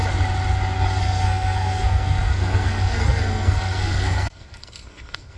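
Steady low engine hum with faint voices over it, cut off suddenly about four seconds in, leaving a much quieter scene with a few light taps.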